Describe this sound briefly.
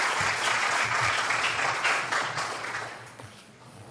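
Audience applause in a hall.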